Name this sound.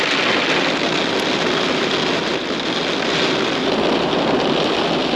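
rain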